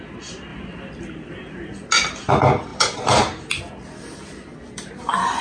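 Metal spoon clinking and scraping against a ceramic bowl, with a quick run of five or six sharp clinks about two and a half to three and a half seconds in. Near the end, a second of paper napkin rustling.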